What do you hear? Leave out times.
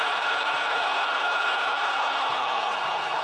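Football TV commentator's drawn-out goal cry.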